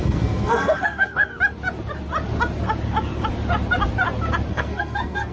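A woman laughing: a rapid run of high giggles that starts about half a second in and gradually tails off.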